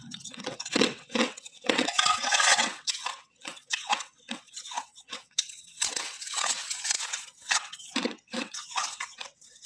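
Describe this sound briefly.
Hard ice being bitten and chewed: dense crackling crunches as the ice breaks between the teeth, in bouts with short pauses between bites.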